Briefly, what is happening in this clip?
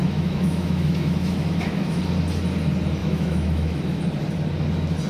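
Steady low hum of a Berlin S-Bahn electric train standing at the platform, over general station noise.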